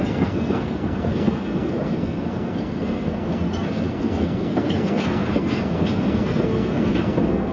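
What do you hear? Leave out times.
Railroad cars rolling slowly past at close range: a steady rumble of steel wheels on rail, with the repeated clicking of wheels crossing rail joints.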